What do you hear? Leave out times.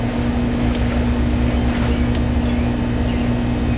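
A central air conditioner's outdoor condenser unit running with a steady hum, its compressor and fan giving a low drone. A few light clicks from scissors snipping sweet potato leaves.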